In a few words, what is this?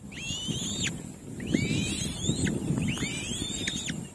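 kite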